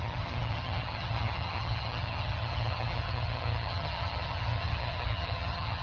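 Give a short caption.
HO scale model train running on the layout: a steady low hum with a noisy whir above it, unchanging throughout.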